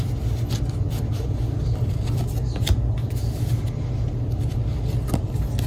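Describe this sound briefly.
Trading cards being flipped through by hand, one card slid across the stack after another, giving scattered light clicks and paper scrapes over a steady low hum.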